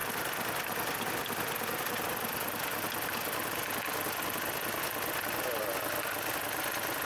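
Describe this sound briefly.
BMW 318's four-cylinder engine running with a steady hiss and many sharp spattering clicks as it spits out milky water-and-oil froth, a sign of pressure built up inside the water-filled engine.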